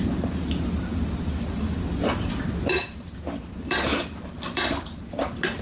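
A metal fork clinking and scraping against a plate of salad as food is picked up: three sharp clinks about a second apart in the second half, then lighter taps.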